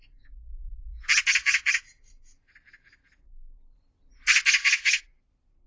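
Oriental magpie giving its harsh chattering call: a rapid run of about five notes a little over a second in, fainter chatter after it, then another run of five about four and a half seconds in.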